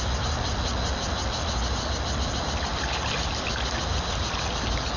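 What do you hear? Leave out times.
Steady low wind rumble on the microphone.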